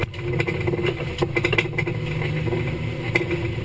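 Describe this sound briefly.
Rallycross car's engine heard from inside the caged cabin, running steadily with its pitch rising and falling as the driver works the throttle, over short rattles and clicks from the car.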